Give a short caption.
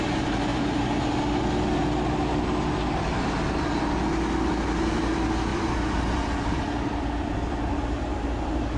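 Heavy four-wheel-drive tractor diesel engines running under load while pushing and packing corn silage.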